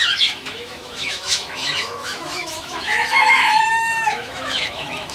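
Domestic fowl calling: a run of short, sharp clucks, with one longer pitched call lasting about a second near the middle.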